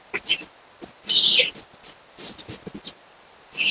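Chalk scraping on a blackboard: a few short, faint scratching strokes as a box is drawn.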